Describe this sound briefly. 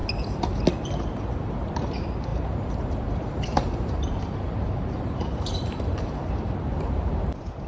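Tennis balls struck by rackets and bouncing on an outdoor hard court: a scattering of sharp pops over a steady background hum.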